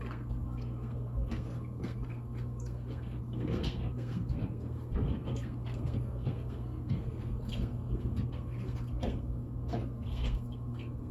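People chewing mouthfuls of loaded tortilla-chip nachos: faint, irregular crunches and wet mouth clicks scattered throughout, over a steady low hum.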